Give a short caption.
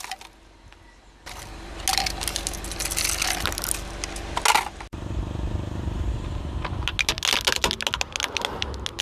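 A car tyre rolling over and crushing brittle objects, with several runs of sharp cracking and crackling and a couple of single cracks between them, over a low rumble from the car.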